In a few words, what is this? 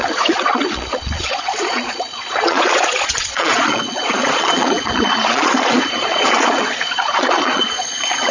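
wading footsteps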